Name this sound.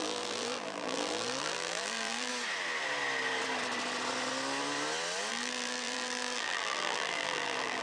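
snowmobile engine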